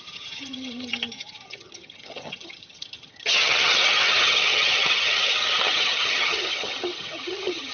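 Whole spices frying quietly in hot oil in an aluminium pot, then a sudden loud sizzle about three and a half seconds in as chopped aromatics are dropped into the oil, the hiss slowly easing off.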